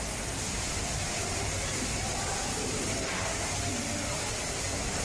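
Steady background hiss with a constant low hum and faint, indistinct distant voices.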